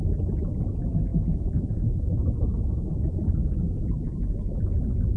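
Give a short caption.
Underwater ambience: a deep, muffled, steady rumble of water with nothing high-pitched in it, swelling slightly louder now and then.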